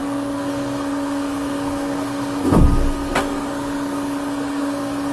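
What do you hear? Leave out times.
Steady machine hum with one low tone, unchanging throughout.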